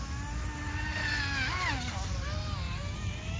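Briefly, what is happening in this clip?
Small electric RC speedboat, an MHZ Micro Iceberg on a 4S battery, whining as it runs out on the water. The pitch rises and dips with the throttle.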